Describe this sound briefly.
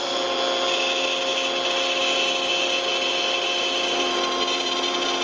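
PVC sheet being handled on a CNC router table, with scattered taps, clicks and rustles.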